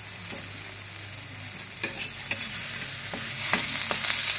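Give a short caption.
Shallots, onion, chillies and tomato sizzling in oil in a stainless steel wok, stirred with a metal spatula that scrapes and clinks against the pan.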